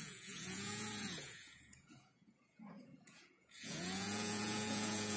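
Small brushed DC motor with a plastic propeller, switched on twice: each time it spins up, runs for about two seconds with a steady whine and a high hiss, then winds down.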